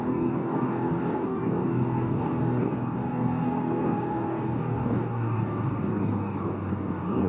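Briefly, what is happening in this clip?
Can-Am Ryker Rally's three-cylinder engine running under way, with a steady rush of wind and road noise.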